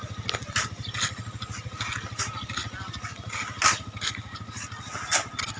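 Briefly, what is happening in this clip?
A vehicle engine running steadily, with scattered clicks and rattles over it.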